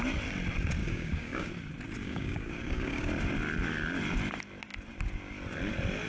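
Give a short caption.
Onboard sound of a motocross bike racing: the engine revs up and falls back over and over through gear changes, and the throttle is shut off briefly several times. Knocks and rattles from the bike over the rough track run under it.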